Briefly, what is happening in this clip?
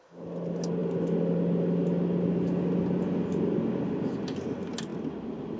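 Car driving along a road, heard from inside the cabin: steady engine and tyre noise with a low hum, with a few small clicks.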